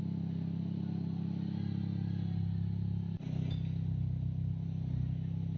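Exhaust of a 1993 Toyota Corolla running at idle through an HKS Black Titanium aftermarket muffler, a steady low drone. The note dips briefly and shifts about three seconds in.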